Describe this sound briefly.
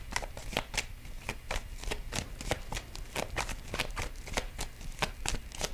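A tarot deck being shuffled by hand.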